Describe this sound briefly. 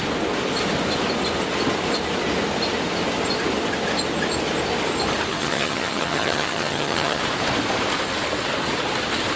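Steady din of a pepper packing line: conveyor belts, chutes and a sorting machine running with peppers rolling along them.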